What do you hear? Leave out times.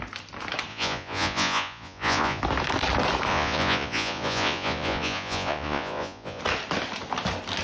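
A plastic shopping bag rustling and crinkling as a cat moves around inside it, with irregular taps and scrapes.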